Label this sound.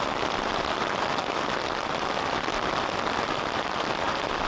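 rain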